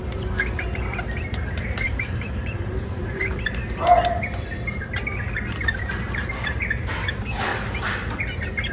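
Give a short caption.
Bantam rooster making short, scattered clucks.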